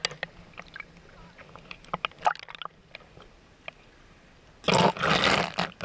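Water lapping and dripping against an action camera's waterproof housing held at the surface, in scattered small splashes and clicks. About four and a half seconds in comes a loud, sloshing splash lasting about a second as the camera is swept through the water.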